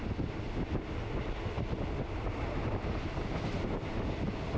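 Passenger train running along the track, heard from on board: a steady rumble and rattle with wind buffeting the microphone.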